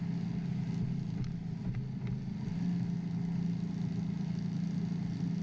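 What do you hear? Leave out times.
Drag boat's open-headered inboard engine running under load.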